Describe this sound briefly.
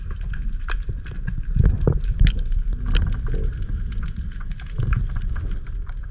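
Underwater sound picked up by a diving camera in its housing.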